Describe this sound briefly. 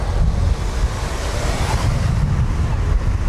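Warsaw tram running on its rails, heard from aboard: a steady rumble of wheels on track.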